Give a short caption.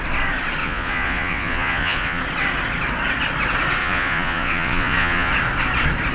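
A huge flock of crows cawing, a dense chorus of many overlapping calls. Wind rumbles on the microphone underneath, rising in gusts a few times.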